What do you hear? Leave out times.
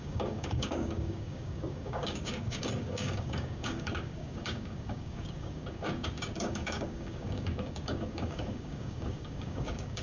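Plastic drain nut on a garbage disposal's drain tailpiece being turned by hand: irregular clicks and scrapes of plastic threads, with knocks from the plastic pipe being handled.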